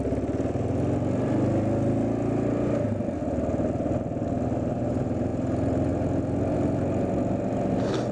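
Motorcycle engine running steadily under a rider on the move, its pitch changing only slightly.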